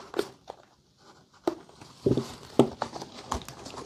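Handling noise of a nylon dog collar and an e-collar mount being threaded through a bungee loop: scattered light rustles of webbing with a few small clicks and knocks.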